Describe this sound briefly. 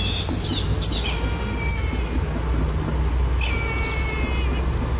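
Birds chirping and calling in short falling trills, several times, over a low steady rumble.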